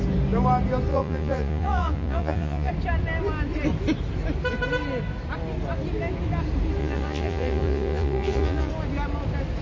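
People talking in the open street over a steady rumble of bus and car traffic, with a vehicle horn sounding briefly about four and a half seconds in.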